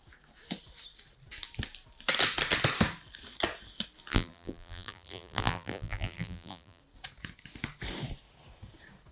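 Rustling and crinkling of a headset's wrapping as it is pulled open by hand, loudest in a dense stretch about two seconds in, with a French bulldog sniffing and snuffling at the box.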